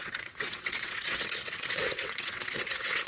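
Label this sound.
plastic bag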